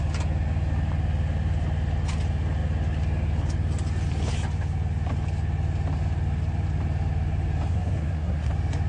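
Truck's diesel engine idling steadily, a low, even drone heard from inside the cab. A few light clicks and knocks come over it as things are handled.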